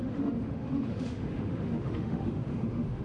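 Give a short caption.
Rumble of a wooden roller coaster train, Balder, running along its track, with wind buffeting the microphone: a loud, steady roar of noise.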